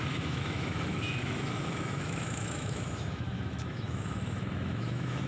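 Street traffic: a vehicle engine running with a steady low hum over the general noise of the road.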